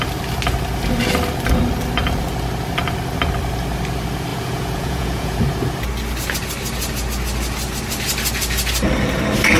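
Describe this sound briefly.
Breaded chicken pieces sizzling and crackling in oil in a nonstick frying pan, with the odd click of metal tongs against the pan over a steady low hum.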